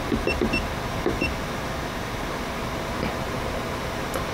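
FNIRSI smart multimeter powering on: about four short, high beeps in the first second and a half as its button is pressed, with a few light clicks afterwards.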